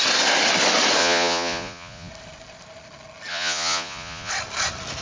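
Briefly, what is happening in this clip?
HPI Savage Flux HP brushless electric RC monster truck driving on gravel in several bursts of throttle, its motor and gears whining up in pitch as it accelerates, with its tyres crunching over the gravel.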